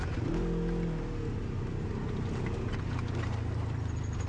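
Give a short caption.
An off-road vehicle engine runs steadily under load.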